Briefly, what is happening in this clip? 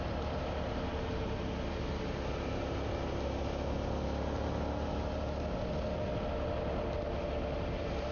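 Suzuki V-Strom 650's V-twin engine running under way on the road, its pitch rising and falling gently as the revs change.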